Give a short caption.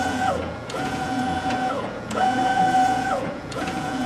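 Direct-to-garment inkjet printer printing onto T-shirts.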